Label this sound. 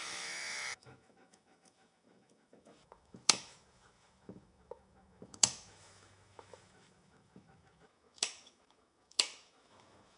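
nail clipper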